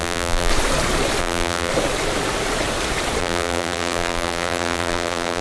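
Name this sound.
river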